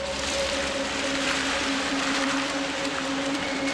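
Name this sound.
train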